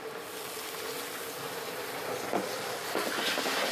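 Onions frying in hot oil in a large cooking pot sizzle, and the sizzle swells about half a second in as ginger-garlic paste goes in. A steel ladle clanks against the pot a couple of times.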